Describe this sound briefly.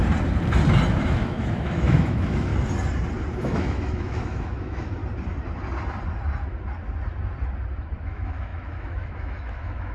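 Freight train of double-stack intermodal well cars rolling past: a steady rumble of steel wheels on rail with occasional clicks over the joints.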